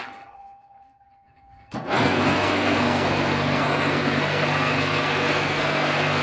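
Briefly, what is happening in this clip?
Homemade cinder-block press's vibrator motor shaking the mould full of concrete mix.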